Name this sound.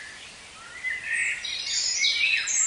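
bird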